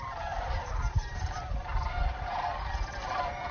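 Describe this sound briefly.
A large flock of sandhill cranes calling in flight, with many overlapping calls from birds throughout the flock. A low rumble runs underneath.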